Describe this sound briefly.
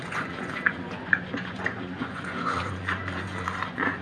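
Close-up eating sounds: chewing and mouth noises with scattered small cracks and clicks as a cooked crab's shell is pulled apart by hand, over a low steady hum.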